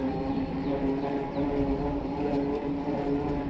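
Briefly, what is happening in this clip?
Bicycle rolling along at riding speed, with a steady hum that drifts slightly in pitch and wind rumbling on the microphone.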